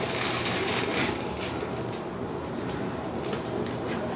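Clear plastic wrap crinkling and rustling as it is peeled off a small scented candle by hand, in quick faint crackles that thin out after about a second and a half.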